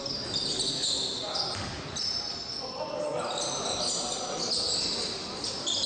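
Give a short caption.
Basketball shoes squeaking in many short high chirps on the gym floor during live play, with a ball bouncing and players' voices calling out.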